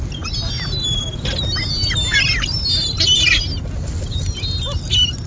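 A flock of ring-billed gulls calling, many short high cries overlapping one another, thickest and loudest around the middle. A steady low rumble runs underneath.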